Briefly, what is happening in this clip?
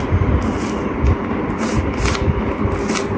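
Plastic 3x3 Rubik's cube being turned by hand through the last-layer edge algorithm.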